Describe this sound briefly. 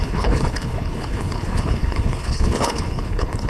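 Mountain bike rolling fast down a dirt singletrack: a steady low rumble of tyres on dirt and wind buffeting the microphone, with sharp clicks and knocks from the bike all the way through.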